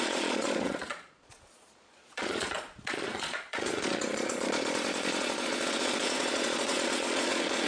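McCulloch ProMac 610 two-stroke chainsaw being pull-started with the choke pushed in: it fires and runs for under two seconds and dies. On the next pull it catches, sputters briefly, then settles into a steady run.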